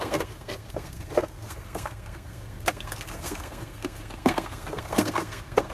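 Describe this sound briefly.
Cavers' footsteps, scuffs and knocks on rough, broken lava rock as they scramble through a lava tube.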